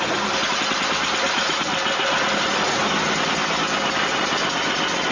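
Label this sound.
generator engine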